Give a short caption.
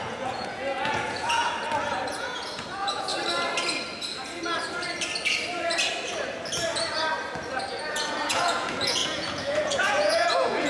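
Live sound of a basketball game in a large gym: a ball bouncing on the hardwood court amid indistinct players' and spectators' voices echoing in the hall.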